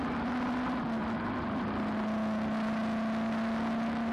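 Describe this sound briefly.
Peugeot 306 race car's engine running hard at racing speed.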